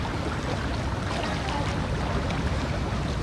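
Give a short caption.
Steady water ambience: gentle lapping water with many small bubbling ticks and splashes, without a break.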